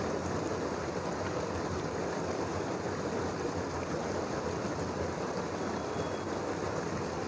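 Hill stream rushing steadily, one even, unbroken wash of water noise.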